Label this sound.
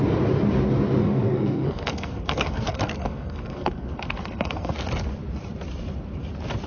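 paper bag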